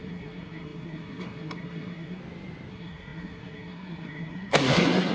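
A single shot from a Savage 110 High Country rifle in .30-06 Springfield about five seconds in: a sharp crack with a long echoing decay of about two seconds in an indoor shooting range, over a steady hum.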